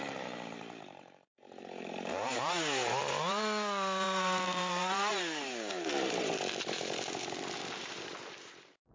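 Husqvarna two-stroke chainsaw felling a hard maple: the engine winds down, breaks off briefly, then revs back up to a held full-throttle pitch in the cut for about two seconds before dropping back. A noisier stretch without a clear engine pitch follows.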